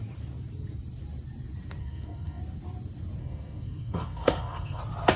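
Insects trilling steadily in a high, fast-pulsing chorus. About four and a half seconds in come two sharp knocks, roughly a second apart.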